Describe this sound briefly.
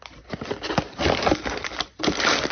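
Clear plastic pouches of Lego pieces crinkling as they are handled and one is pulled from the cardboard box, with irregular rustles and scattered sharp clicks.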